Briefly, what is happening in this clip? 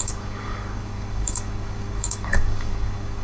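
Computer mouse clicking, about six short sharp clicks at irregular intervals, as points of a mask outline are placed with Ctrl-clicks.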